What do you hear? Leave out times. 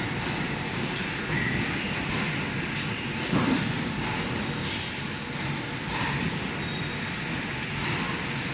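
Automated cable tray welding and handling line running.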